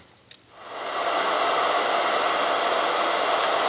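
Hand-held hair dryer switched on about a second in, coming up to speed quickly and then running steadily, a rush of air with a faint motor hum in it.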